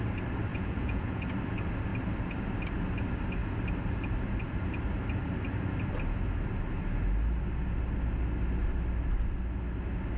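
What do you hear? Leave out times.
Car cruising on an expressway, heard from inside the cabin: steady tyre, road and engine noise.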